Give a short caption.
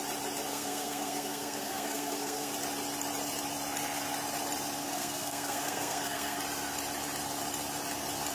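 Portable milking machine's vacuum pump unit running at a steady pitch, a constant engine-like hum.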